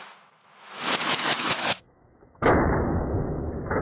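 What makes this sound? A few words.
shotgun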